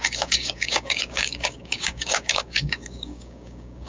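A deck of kindness cards being shuffled by hand: a faint, quick run of card snaps and clicks, about five a second, that stops near the end.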